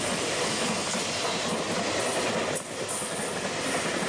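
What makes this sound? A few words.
freight train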